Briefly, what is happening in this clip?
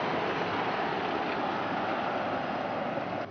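Steady outdoor rumble of passing vehicle traffic.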